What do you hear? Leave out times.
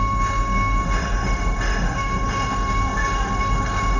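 Railroad grade-crossing bells ringing in a steady, even repeat while a BNSF freight led by EMD GP39-2 and GP38-2 diesel locomotives rolls through the crossing.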